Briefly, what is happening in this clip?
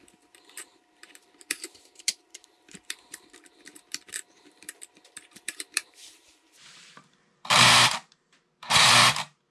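Small milk cans clicking and clattering as they are loaded by hand into a Lionel 3472 automatic refrigerated milk car, over a faint steady hum.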